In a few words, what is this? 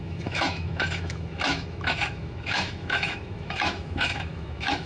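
hammer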